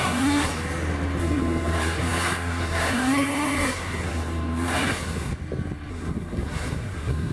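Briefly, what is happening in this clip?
Snowmobile engines revving hard on a steep hill climb, their pitch rising and falling again and again as the throttle is worked.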